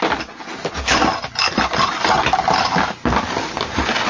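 Rummaging through a subscription box and its packaging: an irregular run of rustles, crinkles and small knocks as items are handled and pulled out.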